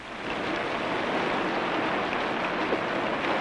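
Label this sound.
stream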